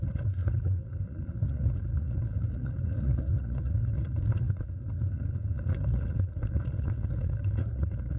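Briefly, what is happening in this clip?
Mountain bike ridden along a dirt singletrack, heard from a camera mounted on the rider or bike: a steady, loud rumble of wind on the microphone and tyres rolling over packed dirt, with frequent small clicks and rattles from the bike over the bumps.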